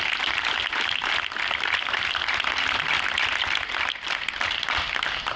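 Crowd of players and guests applauding with many hands clapping, dying away at the end.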